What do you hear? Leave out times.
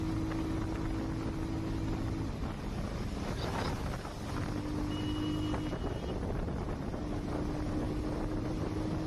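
Motorcycle engine running steadily at highway speed, with wind rushing over the microphone.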